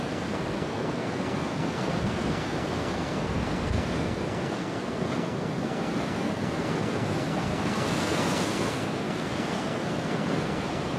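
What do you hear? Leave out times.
Heavy ocean surf breaking over a rocky lava shoreline: a continuous rushing wash of waves.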